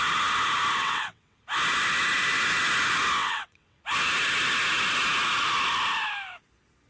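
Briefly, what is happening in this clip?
Aztec death whistle blown in long, harsh, scream-like blasts.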